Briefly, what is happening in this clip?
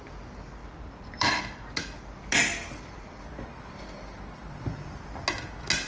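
A metal spoon clinking against a plate and a glass bowl as cubes of watermelon are spooned in: about a dozen sharp, separate clinks, some in quick pairs, with quiet gaps between.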